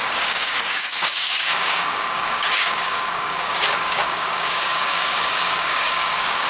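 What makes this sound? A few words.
fabric rustling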